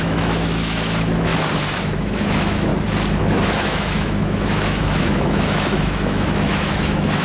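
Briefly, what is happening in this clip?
A motorboat engine running steadily with a low drone whose note shifts a few times, under wind buffeting the microphone and the wash of waves.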